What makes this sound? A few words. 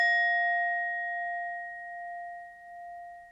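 bell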